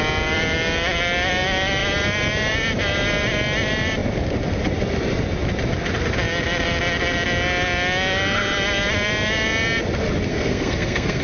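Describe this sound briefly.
Two-stroke 125 cc KZ shifter kart engine, made by Modena Engines, heard on board at full race pace. Its pitch climbs and falls again and again as the kart accelerates down the straights and lifts for the corners.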